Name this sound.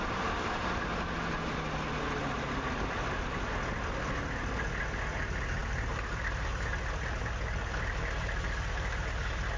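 diesel truck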